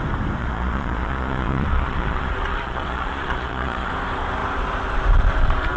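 Wind rumbling on the microphone, with a stronger gust about four and a half seconds in. Over it, from about one and a half seconds in, a faint steady whine from the radio-controlled boat's small electric motor running out on the water.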